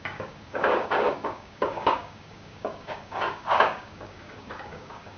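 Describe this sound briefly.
Wooden Dog Twister dog puzzle clicking and scraping as a dog noses its pieces: a few light ticks.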